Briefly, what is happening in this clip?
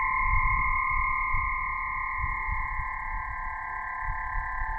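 Aeolian harp played by the wind.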